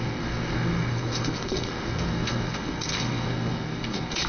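Scattered light clicks and taps from a cardboard trading-card fat pack box being handled, with a sharper pair of taps near the end, over a steady low hum.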